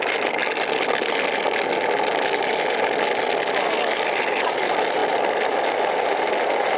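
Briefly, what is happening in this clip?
Steel ball-bearing wheels of rolimã carts rolling down an asphalt slope.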